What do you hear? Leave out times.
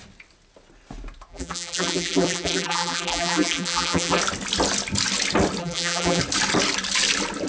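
Running water pouring into a basin already full of water, splashing and bubbling.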